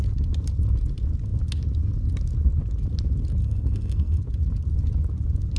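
Wood fire burning in a fireplace: a steady low rumble of flame with scattered crackles and pops, the sharpest pop near the end.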